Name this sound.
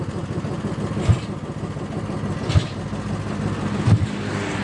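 motorcycle engine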